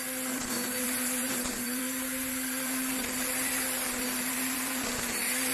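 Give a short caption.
Black & Decker GrassHog 800 W corded electric string trimmer running at a steady high pitch.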